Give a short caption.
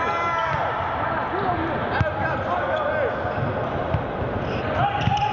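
Live gym sound of a basketball scrimmage: a basketball bouncing on a hardwood court, with players and onlookers talking and calling out, echoing in a large hall.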